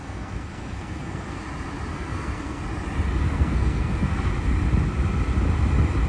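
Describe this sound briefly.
Wind buffeting the microphone under a thunderstorm.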